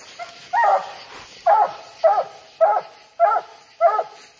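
English coonhound barking at the tree, a steady series of short barks a little under two a second: her tree bark, the sign that she has treed a raccoon.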